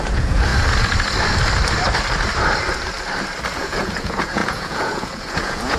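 Mountain bike descending fast on a loose dirt trail: knobby tyres rumbling and crunching over loam and leaf litter, with the bike rattling and clattering over the bumps.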